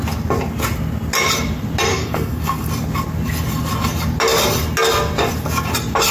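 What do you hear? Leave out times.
Metal spatula scraping and clinking against a stainless steel pan while stirring chopped garlic in oil.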